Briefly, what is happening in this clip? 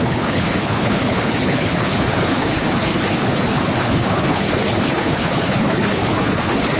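Steady rush of a swollen river's fast-flowing water, an even, unbroken sound.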